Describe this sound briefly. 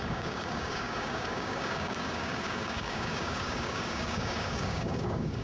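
Wind blowing across the camera microphone, a steady rushing noise.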